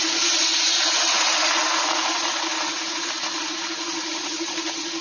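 Sirloin steaks sizzling in a hot nonstick frying pan; the sizzle swells sharply about half a second in as a steak is gripped and lifted with tongs, then slowly dies down. A steady low hum runs underneath.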